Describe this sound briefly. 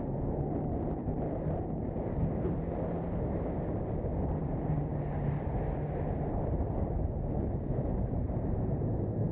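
Suzuki GSX-R sport motorcycle ridden at speed, with heavy wind noise on the microphone over the engine note.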